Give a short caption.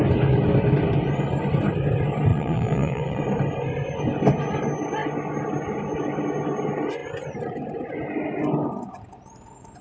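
Excavator's diesel engine running close by.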